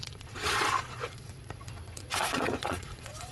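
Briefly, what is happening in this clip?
Old wooden boards and sticks being handled and dropped on a debris pile: scattered sharp knocks and clatters, with a few longer scraping rushes.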